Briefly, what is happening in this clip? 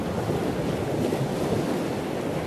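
Sea waves washing against the shore, with wind on the microphone. The sound swells and eases.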